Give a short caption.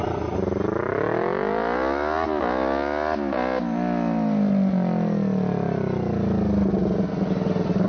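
Yamaha Vixion motorcycle with a swapped-in two-cylinder engine and a CJDW racing exhaust fitted with a three-mode DB killer adapter, ridden on a road test. The engine note climbs in pitch and drops back again and again as it accelerates and shifts gears.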